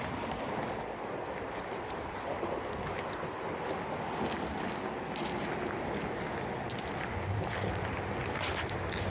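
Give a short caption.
Footsteps on a gravel trail, a steady run of short scuffs and steps.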